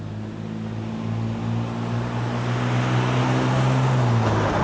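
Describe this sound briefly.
Ford F-150 with a 4.2-litre V6 and a single-in, dual-out Magnaflow exhaust driving past at steady, modest revs.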